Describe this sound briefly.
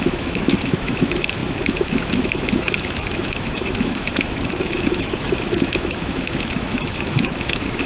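Underwater reef ambience picked up by a submerged camera: a steady low hum with frequent sharp clicks and crackles scattered throughout.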